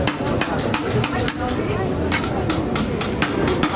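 Hand hammers striking copper sheet over steel stakes, sounding as sharp metallic taps at an uneven rate of about three to four a second. More than one hammer is at work, and the strikes overlap.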